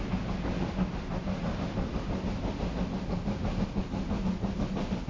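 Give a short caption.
Passenger coaches of a steam-hauled train rolling over a railway bridge, the wheels clattering rhythmically over the rails above a steady rumble.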